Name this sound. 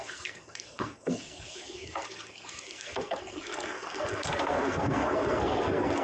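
water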